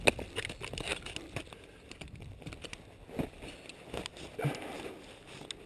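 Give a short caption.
Close-up handling noise of a climber's gear: clicks and knocks of carabiners and ice tools, with rustling gloves and clothing and scraping against snow and rock.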